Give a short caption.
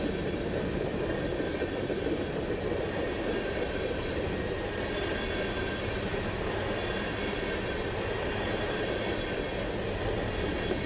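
Norfolk Southern freight train's covered hopper cars rolling past close by: a steady, loud rumble of steel wheels on rail with continuous clatter, and a faint high wheel squeal held throughout.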